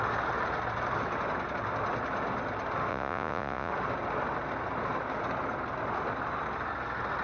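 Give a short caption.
Fordson Dexta tractor's three-cylinder diesel engine running steadily at an unchanging speed, heard close up from the driver's seat.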